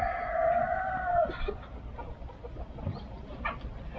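A rooster crowing faintly, its long drawn-out final note held steady and ending about one and a half seconds in. A few faint ticks follow.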